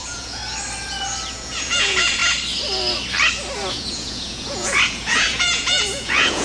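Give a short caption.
Birds calling in the trees: whistled notes, chirps and sweeping calls, several at a time.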